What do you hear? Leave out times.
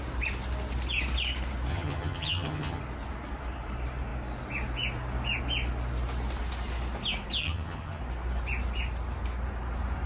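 Ducklings peeping.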